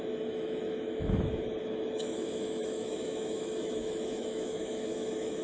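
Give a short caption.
Airbrush spraying primer: a steady hiss of air that breaks off briefly several times, over a constant motor hum. The airbrush is not spraying properly, which the owner puts down to it needing a thorough clean.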